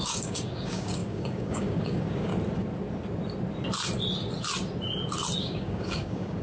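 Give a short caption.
Crisp potato chips being bitten and chewed, in two bouts of sharp crunches.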